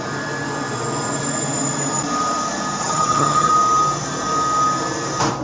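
Gartec platform lift's drive running as the platform travels between car park levels: a steady mechanical whine and rumble that stops with a clunk about five seconds in.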